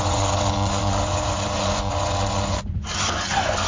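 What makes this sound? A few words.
electric motor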